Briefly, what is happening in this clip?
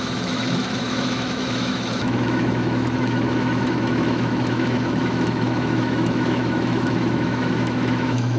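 Old flat-belt-driven metal lathe running under power with a steady hum, while a parting tool on slow power cross-feed cuts a bushing off brass bar stock.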